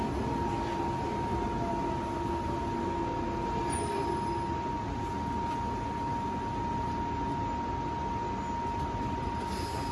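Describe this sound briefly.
London Underground Central line tube train heard from inside the carriage, running with a steady low rumble and a constant whine.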